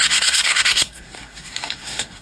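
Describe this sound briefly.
A sheet of paper being screwed up and rubbed between the hands to age it, a dense crinkling crackle.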